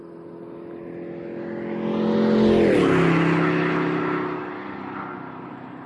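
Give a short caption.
1976 Corvette Stingray's L82 350 (5.7 L) V8 accelerating hard in fourth gear past the listener at over 100 mph. The engine note grows louder and climbs slowly as the car approaches.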